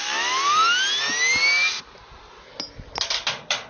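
Compressed air from an air compressor hissing hard, with a whine that climbs steadily in pitch as the jet spins a homemade bearing-mounted fidget spinner up to speed. The hiss and the whine stop together about two seconds in, followed by a few light clicks and knocks.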